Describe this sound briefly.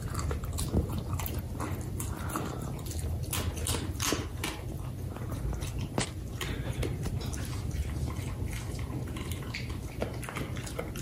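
Whippet eating from a ceramic bowl: faint chewing and biting, with scattered small clicks.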